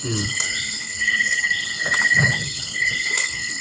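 A steady, high, thin trill of night insects runs throughout, with a few sharp crackles from the wood fire and faint low voices murmuring about two seconds in.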